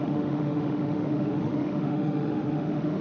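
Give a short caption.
Car cruising at a steady speed.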